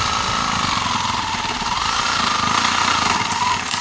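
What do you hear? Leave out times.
Hand-held power saw running steadily while cutting tree limbs, its pitch wavering under load.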